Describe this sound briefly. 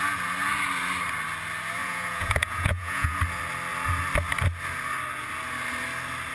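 Ski-Doo Formula snowmobile's two-stroke engine running on the trail, its pitch rising and falling with the throttle, with wind noise on the microphone.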